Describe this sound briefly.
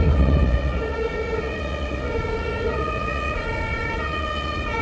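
German emergency-vehicle two-tone siren (Martinshorn) sounding, stepping back and forth between two pitches.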